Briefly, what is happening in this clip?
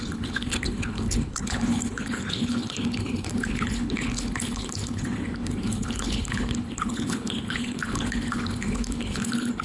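Hot spring water trickling and dripping into a rock-lined bath: a steady run of water with many small, irregular drips and splashes.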